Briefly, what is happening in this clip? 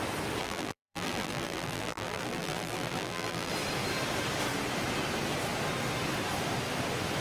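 Steady, even hissing din of fish-processing machinery and conveyors.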